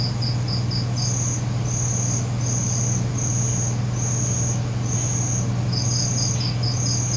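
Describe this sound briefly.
Crickets and other night insects calling.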